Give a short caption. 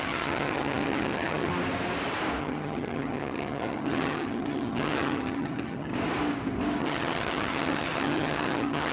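Motorcycle engine noise in a wall-of-death drum: loud and continuous, the pitch rising and falling as the engines rev while riding the wall.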